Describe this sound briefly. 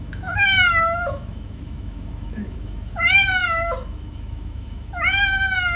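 A kitten meowing repeatedly.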